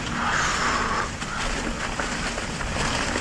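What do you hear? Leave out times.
Electric mountain bike rolling along a dirt trail: tyre noise and wind rushing over the helmet-mounted camera's microphone, with a faint steady hum underneath.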